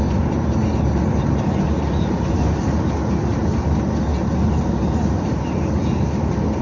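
Steady low rumble of a car's engine and tyres on the road, heard from inside the moving car, with no sudden events.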